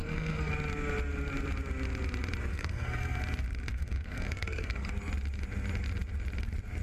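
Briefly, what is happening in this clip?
Rotax Max Junior kart's 125 cc two-stroke single-cylinder engine at race pace, heard onboard: its pitch climbs as it pulls.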